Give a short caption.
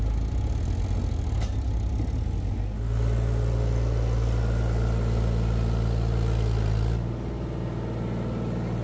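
Diesel engine of a Powertrac Euro 50 tractor running steadily as the tractor drives through deep mud.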